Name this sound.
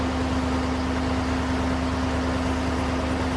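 truck engine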